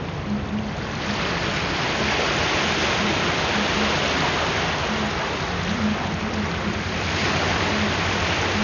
Soundscapes > Nature
Playa Mauá Montevideo
People, waves and seagulls at the Maua beach of Montevideo, Uruguay.
ambient, america, beach, field-recording, montevideo, water